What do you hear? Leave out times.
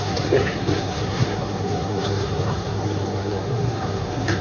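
Excess water draining out of the bottom of a freshly top-watered orchid pot into a plastic bowl: scattered single drips.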